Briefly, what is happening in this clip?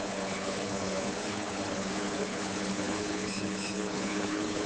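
Multirotor quadcopter's electric motors and propellers running with a steady whirring hum while it hovers in altitude hold.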